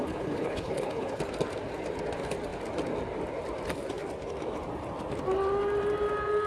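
Large-scale garden-railway freight wagons rolling along the track, a steady rumble with light clicks over the rail joints. About five and a half seconds in, a steady horn-like tone starts and holds.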